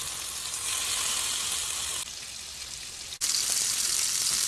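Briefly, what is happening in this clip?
Marinated kingfish steaks sizzling as they shallow-fry in hot oil in a nonstick frying pan.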